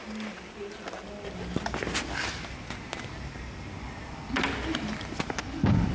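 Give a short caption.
Handling sounds of vinyl wrap film being worked and trimmed by hand along car trim: scattered light clicks, taps and rustles.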